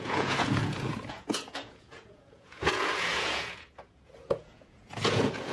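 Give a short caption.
Goat feed pellets being scooped out of a plastic bucket with a plastic scoop and poured, rattling and pouring in several bursts with short pauses between.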